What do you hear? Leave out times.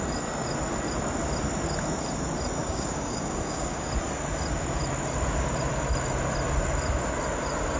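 Summer insects calling.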